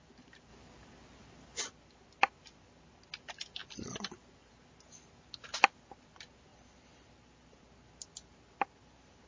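Scattered sharp computer mouse clicks, single and in small clusters, as menus are clicked open, with a soft rustle about three and a half seconds in.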